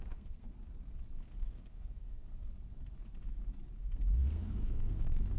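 Mercedes-Benz W126 on the move, heard from inside the cabin: a steady low engine and road rumble that grows louder about four seconds in.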